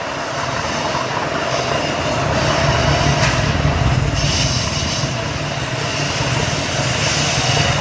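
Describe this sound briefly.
Diesel freight train passing.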